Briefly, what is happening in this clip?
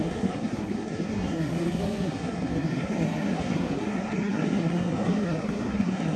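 Two GWR Castle class four-cylinder 4-6-0 steam locomotives, double-heading a passenger train, passing at speed.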